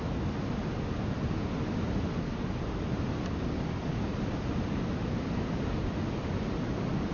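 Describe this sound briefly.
Water rushing steadily through a dam spillway's stop-log bay, a constant, even roar of churning flow.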